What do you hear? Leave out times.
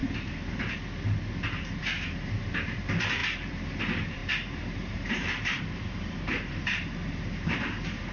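Hotpoint Aquarius TCL770G condenser tumble dryer running in its cool-tumble stage, the drum turning without heat: a steady low hum with irregular light clicks and knocks throughout.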